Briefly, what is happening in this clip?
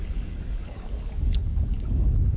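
Strong gusty wind buffeting the microphone: a heavy rumble that swells and eases.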